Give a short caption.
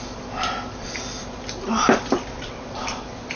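Eating sounds: soft, repeated chewing and mouth noises while eating braised monkfish.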